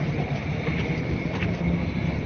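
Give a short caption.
Steady outdoor city background noise, mostly distant road traffic, with a faint steady high hum running through it and a few scattered light knocks.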